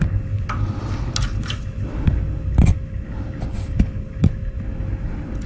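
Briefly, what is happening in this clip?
Scattered small metallic clicks and taps as bolts and washers are handled and seated by hand in a Power Pole anchor's knuckle, about half a dozen sharp ones.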